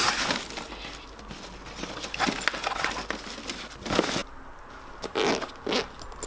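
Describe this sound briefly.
A black fabric camera bag being handled: irregular rustling and scraping of the cloth, zipper pulls and sharp clicks of buckles and clips.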